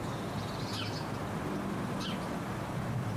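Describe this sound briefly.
Birds calling.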